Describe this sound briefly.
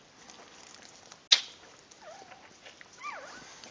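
Dachshund mother licking her newborn puppy: irregular wet licking clicks and smacks.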